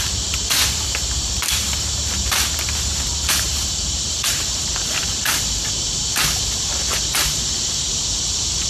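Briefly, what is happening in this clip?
A hand-held cane cutter blade chopping through tall grass stems in short, sharp strokes.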